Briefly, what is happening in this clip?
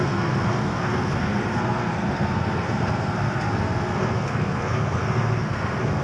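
Truck's diesel engine running steadily under way, heard from inside the cab.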